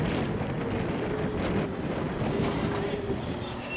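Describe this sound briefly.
Jungheinrich forklift running, its engine and hydraulic note stepping up and down as it lifts a car off a trailer.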